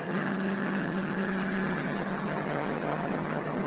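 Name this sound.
paramotor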